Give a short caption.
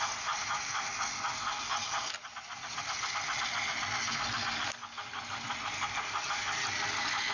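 Battery-powered Trackmaster motorized toy train engine (Spencer) running on plastic track: an electric motor whir with rapid, even rattling clicks from its gears and wheels.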